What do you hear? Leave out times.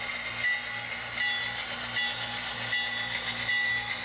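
HO-scale diesel locomotives running on a DCC model railroad, their sound decoders playing a steady engine hum with a whine that rises and falls.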